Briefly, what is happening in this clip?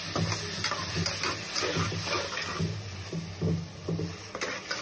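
Onions and tomatoes sizzling in oil in an aluminium pressure cooker while a spatula stirs and scrapes across the pot's base. There is a steady frying hiss under irregular scraping strokes, with a few sharper knocks of the spatula.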